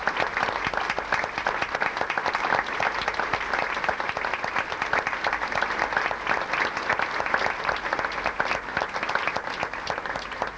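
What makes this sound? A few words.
audience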